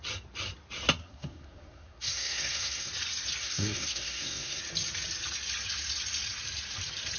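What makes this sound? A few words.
water tap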